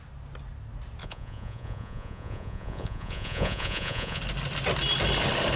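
Sewing machine fitted with a new size 18 needle, test-stitching cloth: it runs quietly at first, then from about three seconds in sews at speed with a fast, even stitching rhythm that grows louder. The run is stitching cleanly, with no skipped stitches, now that the needle is changed.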